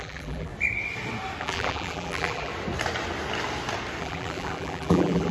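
Ice hockey play in an echoing rink: skates scraping and sticks and puck clacking on the ice, with a louder thump about five seconds in.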